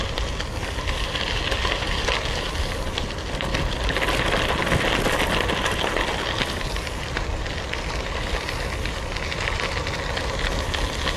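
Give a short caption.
Bicycle tyres rolling over a gravel trail: a steady crunching and crackling of small stones, with a low rumble beneath.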